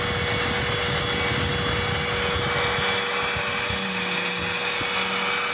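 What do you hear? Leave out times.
Two vacuum cleaner motors. One runs steadily with a high whine.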